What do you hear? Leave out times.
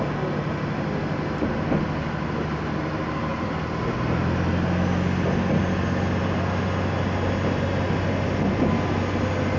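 Akechi Railway single-car diesel railcar pulling away and gathering speed, heard from inside the car. The engine's drone climbs in pitch and grows louder.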